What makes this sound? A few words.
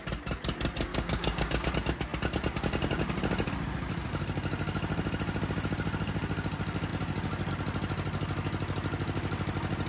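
tractor engine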